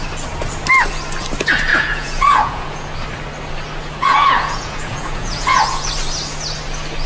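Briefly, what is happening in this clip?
Birds calling repeatedly in wild woodland.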